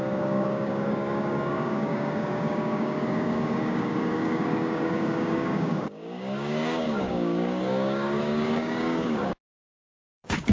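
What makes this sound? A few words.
car engine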